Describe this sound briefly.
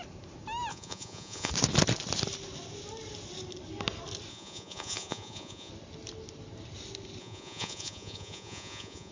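Very young kittens mewing.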